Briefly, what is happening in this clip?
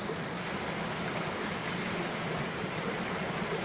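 Creek water rushing and splashing down a small cascade between boulders, a steady unbroken rush.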